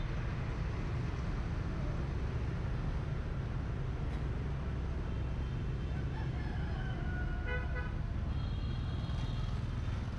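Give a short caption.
Busy street traffic of motorbikes and cars running by.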